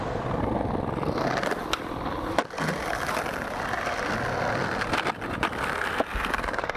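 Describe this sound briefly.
Skateboard wheels rolling over hard ground, with sharp clacks of the board hitting the ground many times.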